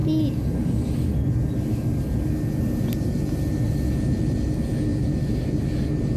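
Steady low rumble of an electric passenger train running along the track, heard from inside the carriage, with a single faint click about two and a half seconds in.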